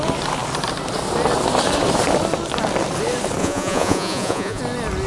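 Canvas fabric of a deflating inflatable tent rustling and shifting as it collapses and is pulled down, with faint voices in the background.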